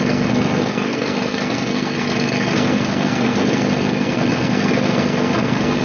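Portable fire pump engine idling steadily.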